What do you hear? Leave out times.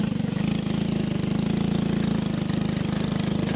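Small go-kart engine running steadily with a constant note.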